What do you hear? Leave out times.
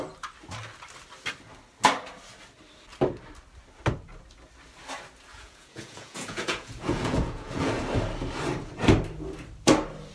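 Wooden slab for an outhouse bench top being handled and set into place on its wooden frame: several sharp wooden knocks and clunks.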